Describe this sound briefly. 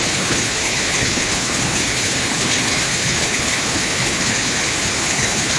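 Waterfall.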